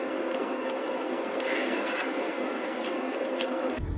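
Steady low background hum with a few faint, light clicks as a plastic truck grille panel is handled and pushed onto its clips.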